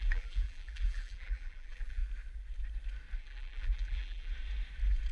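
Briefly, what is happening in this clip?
Downhill mountain bike ridden fast over a rough dirt trail, heard from a helmet-mounted GoPro: wind buffeting on the microphone with tyres and the bike rattling over the ground.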